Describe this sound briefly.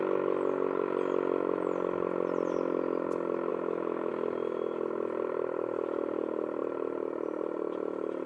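ACA Banshee 115 three-phase electromechanical siren sounding its noon blast. Its steady wail falls slowly in pitch and fades as the siren winds down.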